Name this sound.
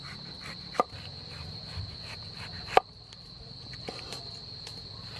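cleaver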